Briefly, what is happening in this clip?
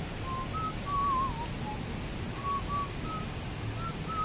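Someone whistling a meandering tune of short sliding notes.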